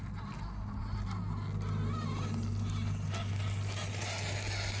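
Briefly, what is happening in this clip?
Small electric motors and gearboxes of 1/18-scale RC rock crawlers running as the trucks crawl over rocks, their pitch wavering with throttle, with tyres crunching and scraping on gravel and stone.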